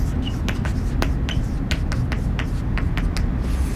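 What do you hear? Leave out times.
Chalk writing on a blackboard: a quick, irregular run of sharp taps and short scratches as the letters are chalked up.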